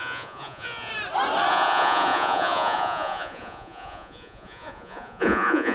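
A man's voice holding one long note through the PA, then a large crowd shouting a response together for about two and a half seconds, fading away. A man starts speaking near the end.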